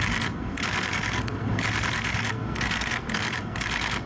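Still-camera shutters firing in quick bursts of clicks: several short bursts, each under half a second, following close on one another.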